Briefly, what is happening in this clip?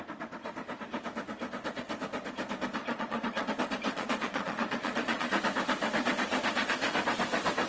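Steam locomotive working hard with a fast, even chuffing from its exhaust, along with the rumble of its carriages.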